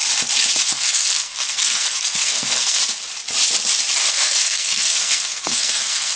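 A plastic mailing bag being torn open and tissue paper pulled back by hand: continuous crinkling and rustling, with a few soft knocks, the clearest near the end.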